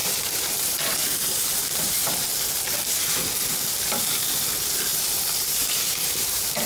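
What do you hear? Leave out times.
Chicken wings sizzling on the hot grates of a gas grill, a steady frying hiss, with a few sharp clicks of metal tongs against the grate as the wings are turned.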